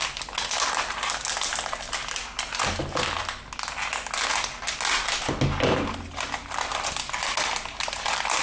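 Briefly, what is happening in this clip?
Plastic parts bag crinkling and rustling in the hands, with many small crackles coming and going.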